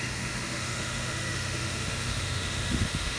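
A steady low mechanical hum with a few unchanging pitches, like an engine idling.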